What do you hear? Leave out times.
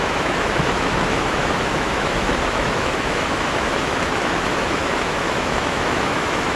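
Heavy rain falling steadily, a dense even hiss.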